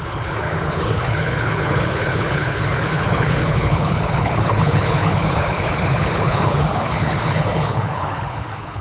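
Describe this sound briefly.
Frankfurt U-Bahn light-rail train on line U2 passing close by.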